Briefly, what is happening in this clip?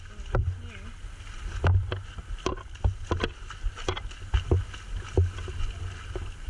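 Shallow river water sloshing and splashing against a camera held at the surface.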